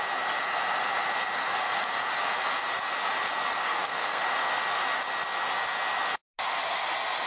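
Heat gun blowing steadily up through a flour-sifter coffee roaster, with a thin steady whine, while the dark-roasted beans crackle faintly at the finish of the roast. The sound cuts out for an instant near the end.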